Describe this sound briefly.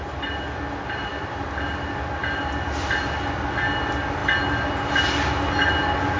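BNSF double-stack freight train approaching.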